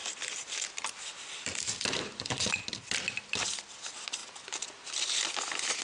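Plastic parts packet holding replacement alternator brushes being opened and handled, crinkling and crackling, with a few sharper clicks about two to three and a half seconds in.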